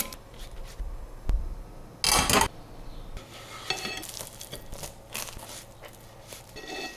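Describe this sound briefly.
A run of crackles and crunches.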